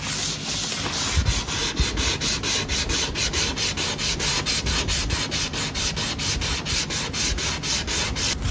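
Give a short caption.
Hand-sanding wood: abrasive paper, and later a sanding sponge, rubbed back and forth over a wooden cabinet panel in quick, even strokes, with two short pauses.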